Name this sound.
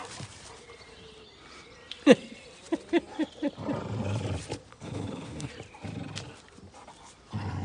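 dog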